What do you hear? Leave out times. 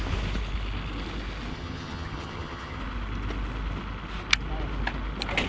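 Steady outdoor wind and sea noise with a constant low rumble, broken by a few short clicks.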